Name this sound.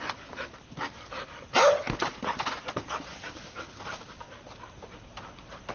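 dog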